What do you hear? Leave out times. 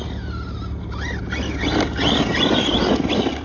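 Arrma Big Rock 6S brushless RC monster truck driven hard on loose dirt: a high motor whine that rises and falls with the throttle in repeated surges, over the noise of the tyres spinning and throwing up dirt.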